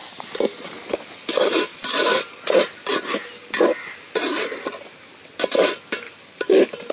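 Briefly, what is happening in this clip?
Okra (lady finger) curry sizzling in a metal pot over a wood fire, with a metal spoon stirring and scraping against the pot in many quick repeated strokes.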